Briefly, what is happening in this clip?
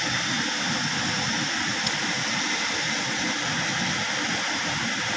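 Swift river current rushing past, a steady unbroken noise of fast-flowing water.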